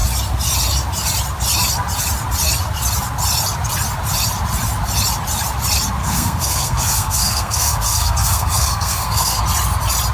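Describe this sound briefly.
Hand drill for friction fire: a wooden spindle spun back and forth between the palms, its tip grinding in a wooden hearth board, making a rapid, regular rasping rub with each stroke.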